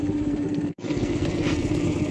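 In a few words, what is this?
outboard motor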